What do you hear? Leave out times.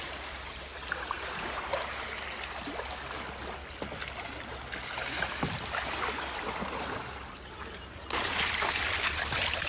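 Gentle water sounds of an inflatable stand-up paddleboard being paddled on calm sea: soft paddle splashes and drips.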